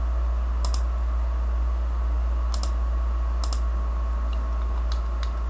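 Computer mouse clicking, a handful of sharp separate clicks spaced about a second apart, some fainter, while chart timeframe options are selected from a dropdown menu. A steady low electrical hum lies underneath.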